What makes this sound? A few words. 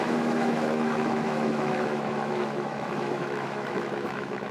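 blimp engine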